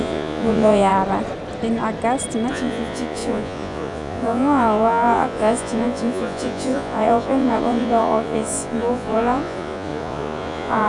Park Station, Johannesburg, South Africa - The struggle is my life...
For these recordings, I asked people in the inner city of Johannesburg, Park Station and Alexandra Township to read sentences from Nelson Mandela’s biography ‘Long Walk to Freedom’ (the abridged edition!) but translated on the spot into their own mother-tongues...
These are just a few clippings from the original recordings for what became the radio piece LONG WALK abridged.
and these clippings of previously unreleased footage from the original recordings made on a borrowed mini-disc-recorder in Park Station Johannesburg…
LONG WALK abridged first broadcast across the Radia-Network of independent stations in January and February 2007.